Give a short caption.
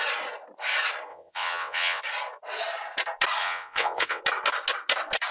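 Small magnetic balls clicking sharply as they snap onto each other, mixed with soft scraping as slabs of balls are slid across the table.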